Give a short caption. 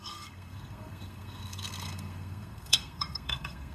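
Green chutney water stirred by hand in a plastic bowl while salty boondi is poured in and mixed through. Soft wet stirring comes with scattered light clicks and taps against the bowl.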